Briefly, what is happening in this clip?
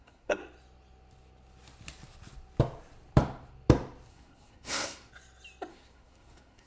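Rigid plastic card holders clicking against each other as a handful of graded-style trading card holders is gathered and squared into a stack.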